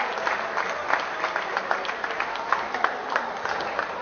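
Crowd applauding, the clapping thinning out and fading toward the end.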